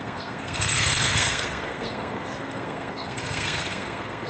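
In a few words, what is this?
wire brush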